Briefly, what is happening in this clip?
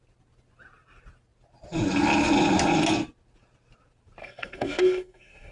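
Ceiling fan's pull-chain switch being worked to turn the light on and off: a few faint clicks.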